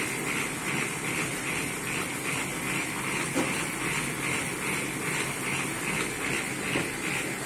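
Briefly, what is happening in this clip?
Roll laminating machine running steadily as it presses plastic film onto printed carton sheets. Its rollers and drive make a continuous mechanical noise with a fast, even clatter and a steady high hiss.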